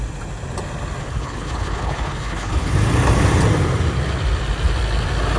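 Toyota Tacoma pickup driving slowly past on a sandy dirt trail: its engine running and its tyres rolling over loose dirt, growing louder as it comes close and passes about three and a half seconds in.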